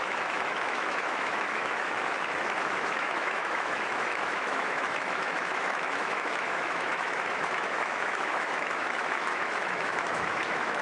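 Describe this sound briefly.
Concert-hall audience applauding steadily, many hands clapping at once in a dense, even patter.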